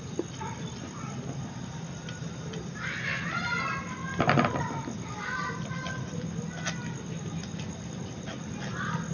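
Cheese being grated on a flat metal hand grater over a plastic bowl: faint scraping, with a few sharp knocks, the loudest about halfway and near the end. A steady high-pitched chirring of night insects runs underneath, with a few short chirping calls.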